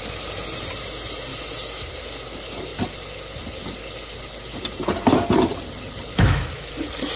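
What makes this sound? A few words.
frying food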